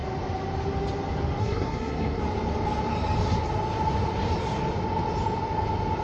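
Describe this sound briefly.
Inside a U2 light-rail car under way: a steady rumble from the car running on the rails.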